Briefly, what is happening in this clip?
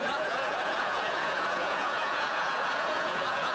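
Sitcom studio audience laughing, loud and sustained.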